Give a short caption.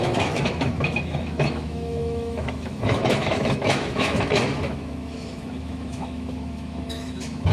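Komatsu PC210 hydraulic excavator's diesel engine running steadily under load, with the steel bucket scraping and crunching through hard, rocky soil in repeated bursts.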